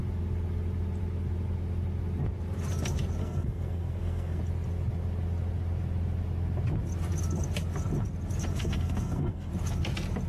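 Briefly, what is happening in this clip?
Car engine idling, heard from inside the cabin as a steady low hum, with scattered light knocks and clicks over it.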